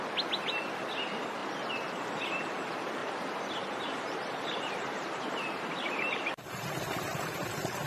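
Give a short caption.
Birds chirping, many short high calls scattered over a steady background hiss.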